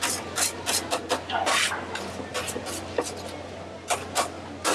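An irregular run of quick scraping and knocking strokes, a few of them drawn out into longer scrapes, with a pause in the middle.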